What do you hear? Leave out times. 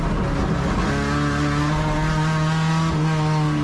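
Carbureted four-cylinder engine of a Chevrolet Caravan race car, heard from inside the car at racing speed.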